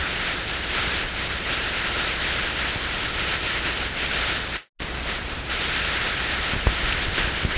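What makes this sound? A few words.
hiss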